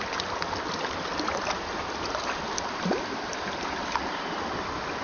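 Shallow trout-stream riffle flowing steadily, an even rushing of water, with a few faint ticks scattered through it.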